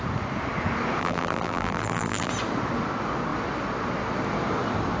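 European starling giving a few faint clicks and, about two seconds in, three quick high whistles that fall in pitch, over a steady rushing background noise.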